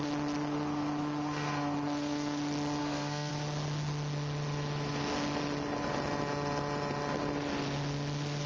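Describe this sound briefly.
Onboard sound of a radio-controlled airplane's motor and propeller running steadily and loudly.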